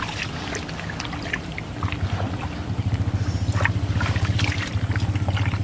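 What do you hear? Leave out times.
Hands and feet sloshing and squelching in shallow muddy water, with many short, irregular splashes.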